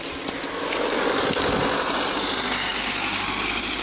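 A car passing on the road: its tyre and engine noise swells, then fades away.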